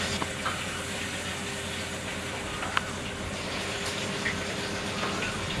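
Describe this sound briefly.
Steady background rumble and hiss with a low hum and a faint steady tone, broken by a few faint ticks.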